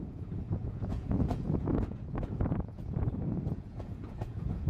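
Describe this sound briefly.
A steam-hauled train running along the track, heard from an open carriage window: the coaches rumble steadily with an uneven clatter from the wheels, and wind blows on the microphone.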